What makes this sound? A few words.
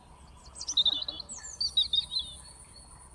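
bird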